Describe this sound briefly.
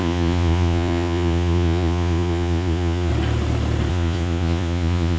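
Farm tractor's diesel engine running steadily as it tows a loaded trailer away.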